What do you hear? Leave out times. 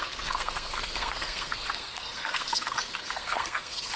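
Irregular splashing and slapping of shallow water as helmeted terrapins thrash and tear at a captured quelea, over a steady high twittering of small birds.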